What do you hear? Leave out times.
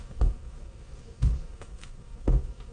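Wood-mounted rubber stamps tapped on an ink pad and pressed onto a padded car windshield sunshade.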